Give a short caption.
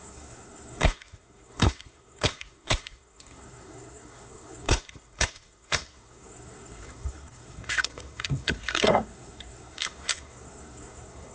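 Black Glock-style airsoft pistol being fired, more than a dozen sharp single shots at irregular intervals, some in quick pairs.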